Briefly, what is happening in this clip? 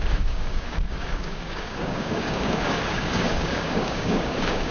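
Heavy rain pouring down onto a wet road and grass in a thunderstorm, a dense steady hiss.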